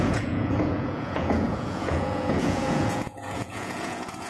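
Double J hook making and welding machine running a cycle: its clamps and forming tools clunk and knock several times, a steady hum sounds for about a second in the middle, and then comes the weld, throwing sparks near the end.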